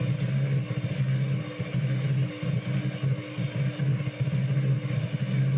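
Electric hand mixer running with its beaters in a plastic bowl, a steady motor hum that wavers in level.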